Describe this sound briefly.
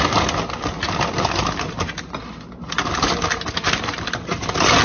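Kitchen food prep.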